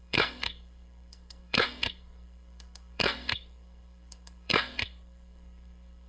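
Computer mouse button clicked four times, about one and a half seconds apart, each a quick press-and-release double click sound. A steady low electrical hum runs underneath.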